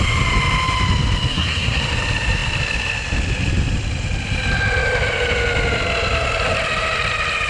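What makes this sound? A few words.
electric skateboard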